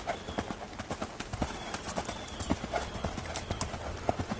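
Hoofbeats of a horse cantering on grass, a run of soft, uneven thuds.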